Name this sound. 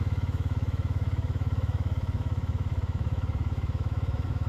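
ATV engine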